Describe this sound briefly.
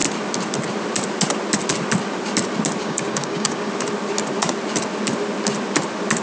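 Typing on a computer keyboard.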